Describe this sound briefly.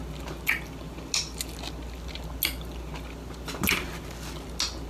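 A person chewing fruit, with sharp wet mouth clicks and smacks.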